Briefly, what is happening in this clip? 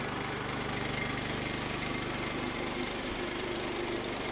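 Small gasoline engine of a Woodland Mills HM122 portable bandsaw mill running steadily under load while its band blade saws through an eastern red cedar log.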